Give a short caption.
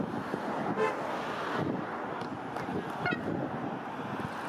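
Cycling team support cars driving past in a convoy, engines and tyres making a steady noise.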